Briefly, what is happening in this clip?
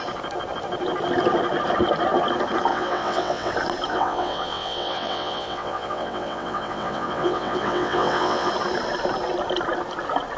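Scuba diver's regulator breathing heard underwater through the camera housing.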